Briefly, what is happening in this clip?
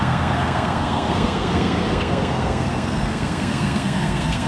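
Road traffic with car engines and tyres as cars drive past, a steady rumble with no single standout event.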